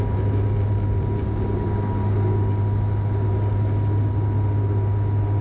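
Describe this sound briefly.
Cabin noise of a Bombardier Q400 at takeoff power, its Pratt & Whitney PW150A turboprops and six-blade propellers making a loud, steady deep drone with a thin constant whine above it, through the takeoff roll and lift-off into the climb.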